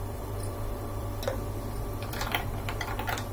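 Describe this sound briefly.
Ice cubes dropped into glasses of sattu sharbat, giving a few scattered light clinks.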